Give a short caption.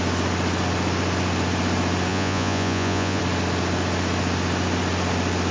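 Cummins QST30 V12 diesel engine of a 750 kW generator set running steadily under its own governor, producing rated output voltage. It is a loud, even drone with a thin steady high whine above it.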